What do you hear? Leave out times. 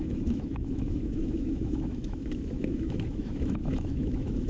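Mountain bike riding over a rough trail: wind buffeting the camera microphone in a steady rumble, with occasional sharp knocks and rattles from the bike over the ground.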